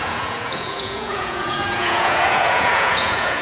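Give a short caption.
Basketball game on an indoor hardwood court: a ball bouncing repeatedly, with players' voices calling out, echoing in a large hall.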